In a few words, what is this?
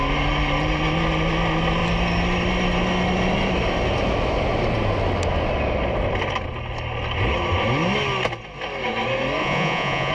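UTV engine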